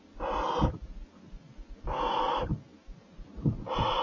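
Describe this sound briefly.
Barn owl nestlings begging with raspy, hissing snore calls.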